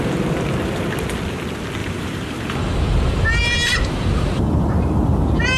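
Weka calling: two loud calls about two seconds apart, the first about three and a half seconds in and the second at the very end.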